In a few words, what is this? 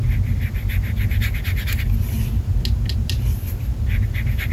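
paintbrush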